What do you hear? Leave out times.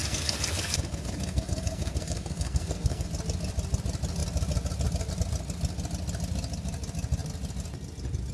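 1966 Chevrolet C10 pickup's engine running steadily, a continuous low exhaust rumble.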